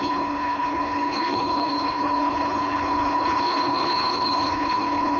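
D-bit tool and cutter grinder running steadily, its wheel grinding a flute of an end mill, with a steady whine and a higher tone that comes and goes a few times as the cutter is worked against the wheel.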